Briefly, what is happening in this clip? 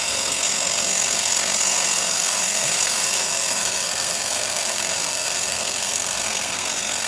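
Electric chainsaw-chain sharpening grinder running, its abrasive wheel grinding the chain's cutters to sharpen them.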